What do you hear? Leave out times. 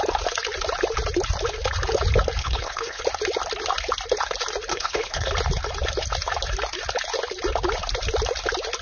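Water falling into a stone water basin (sugwak), splashing and trickling without a break. A few brief low rumbles come through, the loudest a little past the two-thirds mark.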